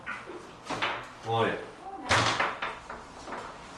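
A door being pushed open and banging shut, the bang the loudest sound, about two seconds in. A voice calls out briefly just before the bang.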